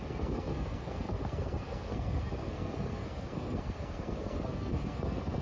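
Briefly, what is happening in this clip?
Wind buffeting the microphone: a gusting low rumble that rises and falls without a break.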